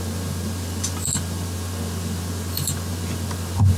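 Computer mouse clicks in the quiet: a quick pair about a second in and another pair near three seconds, over a faint steady hum. A louder low thump comes near the end.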